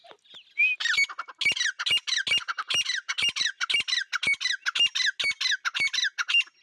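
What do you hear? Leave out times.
Grey francolin calling.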